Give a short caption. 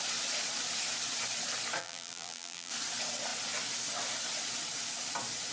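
Masala of ground ginger-garlic-chilli paste, spices and tomato sizzling in hot oil in a non-stick kadhai as it is fried down, stirred with a wooden spatula that scrapes the pan a few times.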